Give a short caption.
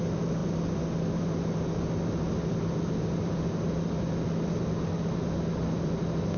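Steady in-flight drone of a Socata TBM 910 single-engine turboprop: its engine and propeller make a constant low tone over an even hiss of airflow.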